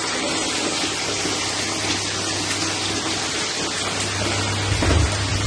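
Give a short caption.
Chicken pieces deep-frying in hot oil in a wok: a steady, dense sizzle.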